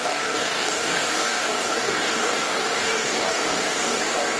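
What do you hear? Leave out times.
Electric wet-grinding rice mill running steadily, grinding soaked rice into rice milk.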